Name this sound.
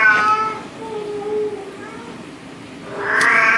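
cat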